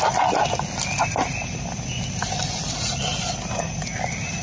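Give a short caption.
A wooden spoon stirring and scraping thick rice in an aluminium camping pot.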